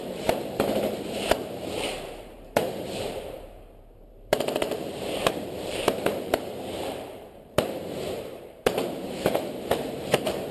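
Rifle gunfire inside a concrete-block building: irregular single shots, a few very loud ones followed by a long echoing smear, with smaller, fainter shots in between.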